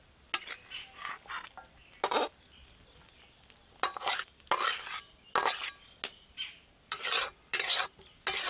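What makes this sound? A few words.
spatula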